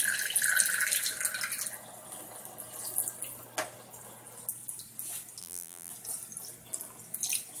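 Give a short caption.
Water running and splashing in a toy kitchen sink as plastic toy dishes are washed, with light clicks of the dishes knocking together.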